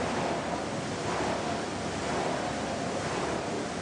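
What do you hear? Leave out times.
PET bottle washing line running: water pouring and splashing as shredded plastic flakes churn through the washer, over a steady machine hum.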